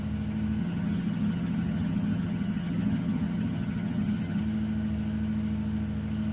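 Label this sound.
car engine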